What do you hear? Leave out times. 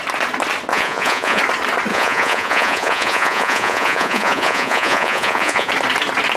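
An audience applauding.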